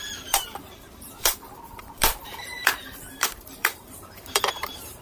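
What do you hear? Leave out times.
A husked coconut knocked repeatedly against the hard edge of a slab.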